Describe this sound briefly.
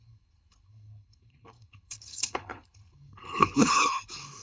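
Man chewing and swallowing a mouthful of chipotle peppers in adobo sauce, with faint wet mouth clicks.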